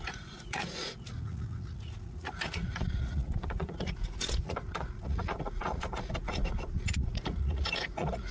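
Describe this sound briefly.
Sharp metal clicks and clanks at irregular intervals from working a C-frame ball joint press to push out the lower ball joint of a Jeep Cherokee XJ's steering knuckle, over a low rumble that comes and goes.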